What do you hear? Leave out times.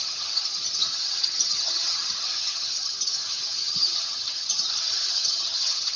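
Jujube pickle in oil and sugar syrup sizzling steadily in an iron kadai, with faint scrapes and taps of a metal spatula stirring it against the pan.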